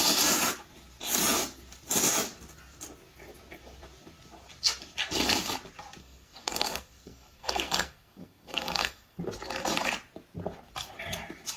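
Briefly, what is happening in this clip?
A person slurping noodles from a bowl of broth.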